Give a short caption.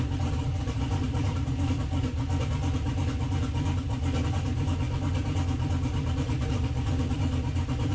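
GM 6.0-litre LS V8 running steadily, being test-run after its fuel injectors were swapped to cure a dead miss on three cylinders.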